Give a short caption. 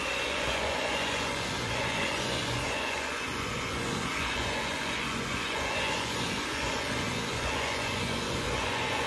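Electric mixer running steadily, its motor giving an even whine while it beats cake batter.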